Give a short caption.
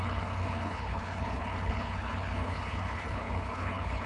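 Steady low hum of an egg incubator's fan running, with a few faint steady tones above it.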